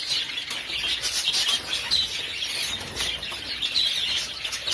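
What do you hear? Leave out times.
A flock of budgerigars chattering with many short, quick chirps, their wings flapping as they flutter around inside a wire cage, with scattered clicks and knocks throughout.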